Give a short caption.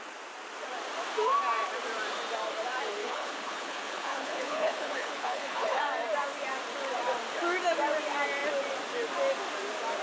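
Water rushing steadily down a natural rock waterslide.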